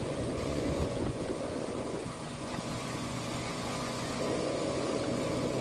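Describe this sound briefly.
Motorboat engine running steadily at towing speed, with the rush of its churning wake and wind on the microphone.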